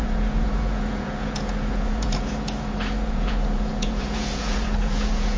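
Irregular, scattered clicks of a computer mouse and keyboard over a steady low hum.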